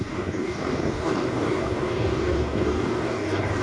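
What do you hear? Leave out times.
Steady engine and road noise heard from a vehicle following a passenger bus on a rough road.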